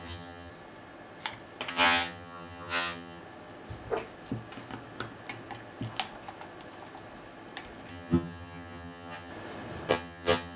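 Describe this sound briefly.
Lock-picking tools clicking and scraping against the discs and keyway of a Master disc-detainer padlock: scattered small metallic clicks and ticks at an irregular pace.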